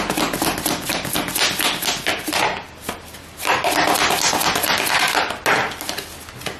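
A deck of fortune-telling cards being shuffled by hand: two runs of rapid papery clicks, the second starting about a second after the first stops.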